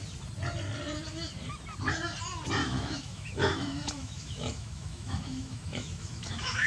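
Baby macaque's short grunting and squeaking calls, several in a row, over a low steady rumble.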